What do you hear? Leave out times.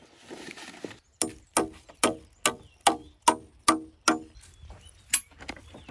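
Hammer driving nails through black polythene sheet into a wooden pole.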